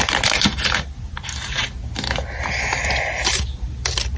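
Match Attax trading-card foil pack crinkling and tearing as it is pulled open by hand. There is a dense burst of crackling in the first second, then softer scattered crinkles.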